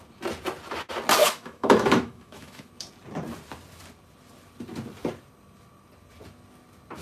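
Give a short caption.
Kitchen handling noises: a string of short, irregular rustling and scraping strokes with knocks, as plastic cling wrap is fetched and pulled from its roll.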